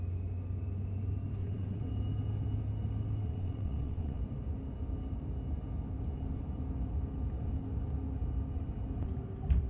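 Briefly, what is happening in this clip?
Takeoff heard from inside the cabin of a Bombardier CRJ-700.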